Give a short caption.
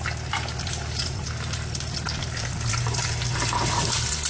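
Eggs cooking in butter in a nonstick frying pan, sizzling while a wooden spoon stirs them, with many light taps and scrapes of the spoon on the pan.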